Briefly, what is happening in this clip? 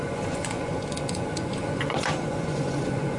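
Hands handling satin ribbon and tulle on a paper-covered table: scattered light clicks and rustles.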